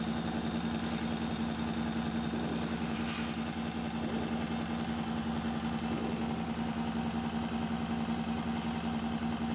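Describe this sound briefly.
Kotec plate beveling machine running steadily, a loud even motor hum with one strong fixed pitch, as its milling cutter head travels along the plate edge cutting a 45-degree bevel.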